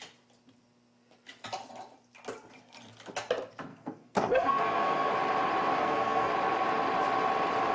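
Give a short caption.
Metal lathe.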